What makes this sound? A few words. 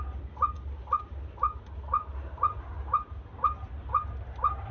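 waterhen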